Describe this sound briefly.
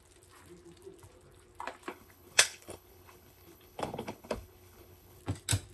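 Broth simmering in a frying pan of sliced hachiku bamboo shoots, under a steady low hum, with a scatter of sharp clicks and knocks.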